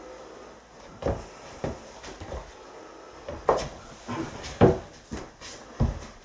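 A few dull wooden knocks and thuds of boots and knees on a loose chipboard floor panel laid across the joists, the loudest about three and a half and four and a half seconds in.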